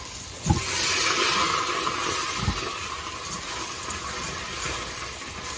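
Tomato sauce sizzling as it hits hot oil-browned rice in an Instant Pot's inner pot: a loud hiss flares up about half a second in and slowly eases off, with a couple of dull knocks.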